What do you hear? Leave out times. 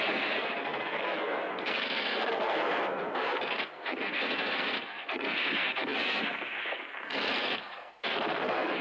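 Long bursts of automatic gunfire, broken by short pauses.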